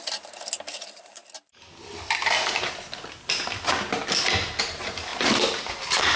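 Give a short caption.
A cardboard toy box being cut open with scissors and its cardboard insert and plastic toy handled: a steady run of small clicks, snips, rustles and rattles.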